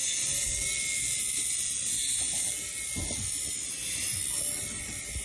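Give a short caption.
Small geared electric motor spinning the bussard collector domes of a lit Star Trek Enterprise model kit, giving a steady light mechanical whirr and ticking.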